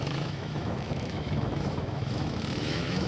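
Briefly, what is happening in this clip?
Dirt bike engines being ridden hard over rough ground.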